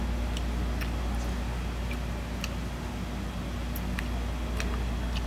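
Steady low hum of the room, with scattered faint wet clicks and smacks of a person chewing and licking his fingers while eating with his hands.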